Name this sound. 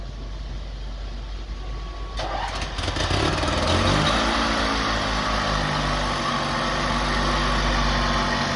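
fire truck engine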